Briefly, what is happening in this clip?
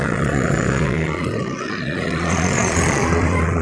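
Road traffic heard from a moving bicycle.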